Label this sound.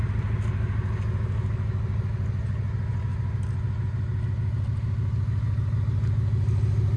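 truck engine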